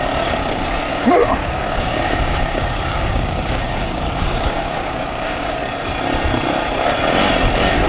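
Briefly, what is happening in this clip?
ATV engines running as the quads ride across loose gravel, with a rushing noise throughout.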